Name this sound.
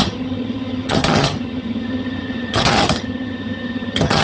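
welder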